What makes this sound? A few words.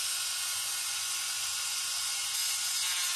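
rotary tool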